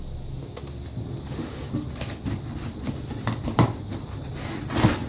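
Corrugated cardboard packing being pulled and bent out of a shipping box: a busy run of crinkles, scrapes and sharp knocks that grows louder and denser from about one and a half seconds in, loudest near the middle and again a little later.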